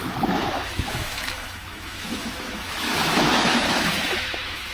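Small waves washing onto a pebble beach. One wave swells into a louder hiss about three seconds in, then fades.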